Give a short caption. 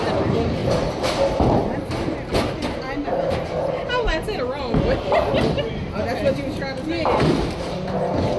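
Bowling alley din: bowling balls thudding onto the lanes and pins crashing, a handful of sharp impacts over steady background chatter of many voices in a large echoing hall.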